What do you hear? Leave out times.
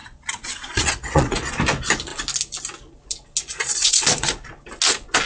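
Plastic statue parts being handled and set down on a table: irregular light clicks and knocks with some rustling.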